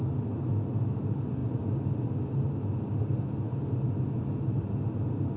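Steady low rumble of a moving car, heard from inside the cabin.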